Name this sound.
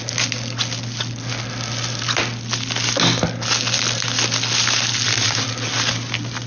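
bubble wrap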